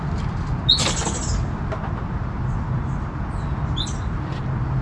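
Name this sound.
animal call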